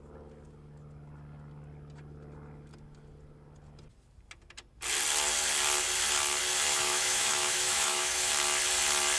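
A few clicks as a cordless electric ratchet is fitted onto an alternator mounting bolt. Then the ratchet runs steadily for about five seconds, tightening the bolt, and stops abruptly.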